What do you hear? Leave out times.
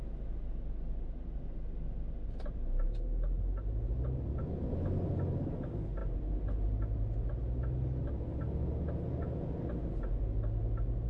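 Scania P410 truck's diesel engine heard from the cab, pulling away and climbing through the gears, its pitch rising in steps with each shift.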